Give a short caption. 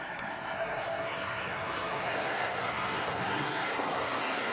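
Boeing 737-800 airliner's CFM56-7B jet engines passing low overhead on landing approach. The loud rushing jet noise builds as the plane nears, peaks as it goes over with a falling sweep in pitch.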